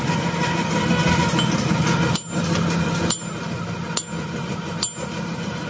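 Steady hum of metalworking machinery with a held tone, broken by sharp metallic knocks about once a second from a third of the way in.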